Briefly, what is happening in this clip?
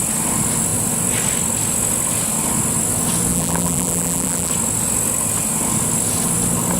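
Insect chorus chirring: a steady high-pitched drone, with a few faint clicks.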